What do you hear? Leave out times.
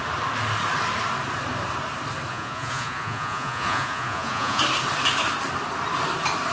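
Bakmi goreng noodles frying in a wok over a gas burner: steady sizzling and burner noise, with a few clanks and scrapes of a metal ladle against the wok.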